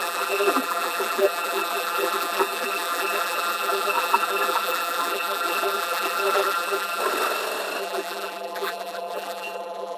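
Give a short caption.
DF64 flat-burr coffee grinder grinding a dose of beans: a steady motor whine under a dense crunching hiss.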